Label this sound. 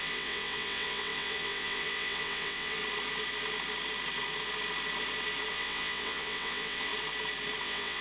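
drill press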